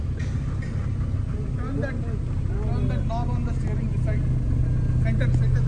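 A 1949 Austin A40's 1.2-litre four-cylinder engine running steadily, heard from inside the cabin as a low hum that grows slightly louder. Faint voices can be heard alongside it.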